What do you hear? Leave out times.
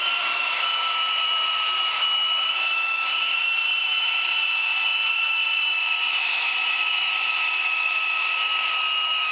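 Corded electric woodworking power tool running steadily at full speed with a high-pitched whine.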